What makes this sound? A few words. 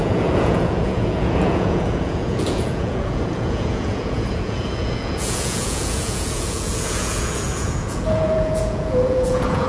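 subway train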